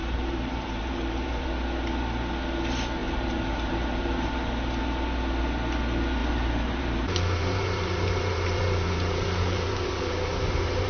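A steady machine hum with several fixed tones over a low drone, which shifts abruptly to a different set of tones about seven seconds in.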